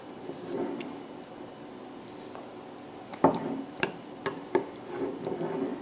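A few light clicks and taps of a glass bowl being handled on a table, bunched about halfway through, with faint soft sounds of a toddler eating.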